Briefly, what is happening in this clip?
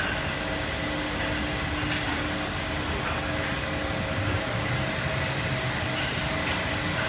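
Steady hum of running woodworking machinery in a large hall: a CNC nesting router's spindle and its dust extraction, with a few faint clicks and knocks scattered through it.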